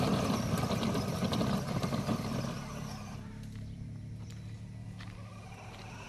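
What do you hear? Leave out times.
Battery-powered children's ride-on jeep driving through mud and puddle water, its electric drive motors and gearboxes giving a steady low hum.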